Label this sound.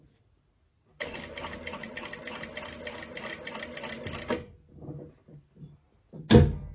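sewing machine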